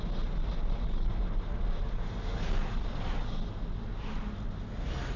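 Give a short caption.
Car in motion heard from inside the cabin through a dashcam microphone: a steady rumble of engine and tyre noise at moderate road speed.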